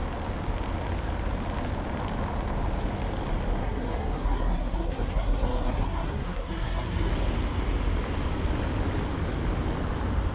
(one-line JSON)
{"title": "Berlin: Vermessungspunkt Friedel- / Pflügerstraße - Klangvermessung Kreuzkölln ::: 18.07.2012 ::: 22:52", "date": "2012-07-18 22:52:00", "latitude": "52.49", "longitude": "13.43", "altitude": "40", "timezone": "Europe/Berlin"}